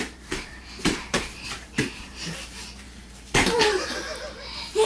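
A toddler's hands slapping the floor, about six sharp slaps in the first two seconds, then the child's excited vocalizing from about three and a half seconds in.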